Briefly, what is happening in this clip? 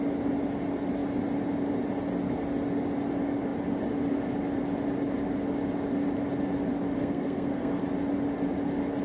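Electric nail drill (e-file) running at a steady speed with a constant hum, its bit filing down cured gel on the nails.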